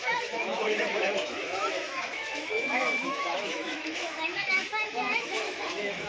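Crowd chatter: many voices, children's among them, talking over one another at once with no single clear speaker.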